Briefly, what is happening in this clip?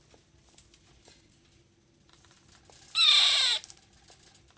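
Parakeet chick giving harsh begging calls while being spoon-fed, asking for more food.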